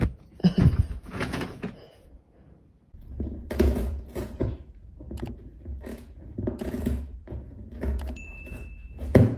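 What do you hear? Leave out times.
Irregular knocks and thumps on cardboard as a cat scrambles about inside a cardboard box.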